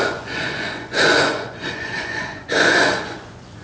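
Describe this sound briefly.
A man breathing hard.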